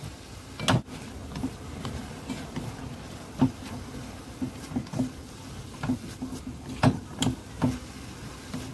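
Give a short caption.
Sweet potato stems stir-fried in a stainless steel wok: a low sizzle under frequent clacks and scrapes of a wooden spatula and chopsticks against the pan.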